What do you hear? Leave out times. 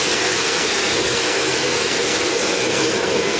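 Hot oil sizzling and bubbling steadily in a wok as a metal ladle stirs through it.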